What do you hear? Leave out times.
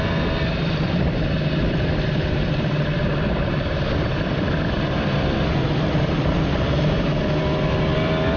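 Kawasaki Ninja motorcycle engine running steadily under way, with a steady rush of wind noise.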